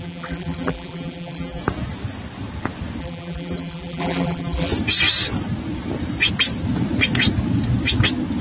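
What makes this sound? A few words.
chirping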